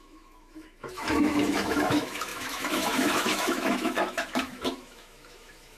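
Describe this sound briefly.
Toilet flushing.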